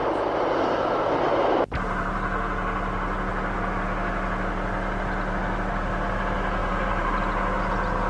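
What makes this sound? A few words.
steam train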